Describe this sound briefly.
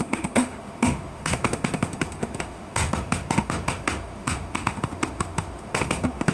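A single can played with the hands as a drum kit.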